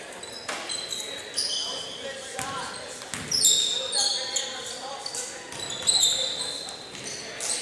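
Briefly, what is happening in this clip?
Basketball game sounds in a gym: the ball bouncing on the hardwood court, many brief high sneaker squeaks, and players' indistinct shouts, all echoing in the large hall.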